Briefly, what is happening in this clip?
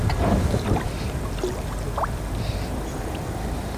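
A few light knocks and clicks as a fly fisherman handles his rod and line and moves about in a small boat.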